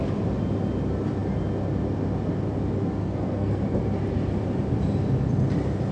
General atmosphere Gare Du Nord, Paris.